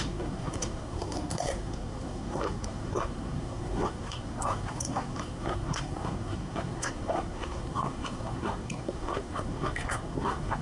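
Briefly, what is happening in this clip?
Close-miked chewing and biting of food, with crunchy bites and scattered short clicks of a spoon and fork against a plate.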